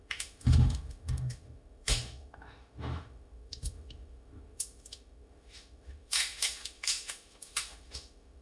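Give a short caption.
Irregular clicks, taps and a few sharper knocks from handling kitchen items, as a vinegar bottle is opened and its small plastic cap is set down on the wooden cutting board.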